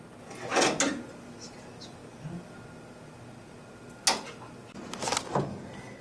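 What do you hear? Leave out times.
A few scattered knocks and clunks from hand tools on metal parts in an engine bay.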